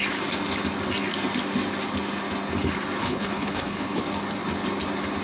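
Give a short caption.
Beef and snow peas sizzling in sauce in a non-stick pan as a silicone spatula stirs and turns them: scattered small crackles and soft scrapes over a steady low hum.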